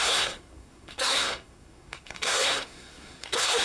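An electric drill is run in short taps of the trigger, spinning a mandrel that winds iron wire into a tight coil. There are four brief whirrs, about one a second, each dropping in pitch as it runs down.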